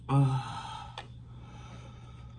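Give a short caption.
Oracle cards being drawn by hand over a steady low room hum.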